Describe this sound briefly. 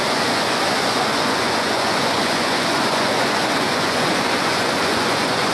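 Rain-swollen, muddy stream rushing steadily over rocks at a forest waterfall.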